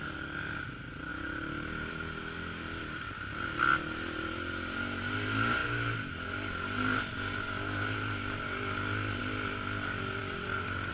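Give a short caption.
Dirt bike engine running as the bike rides a rough, wet trail.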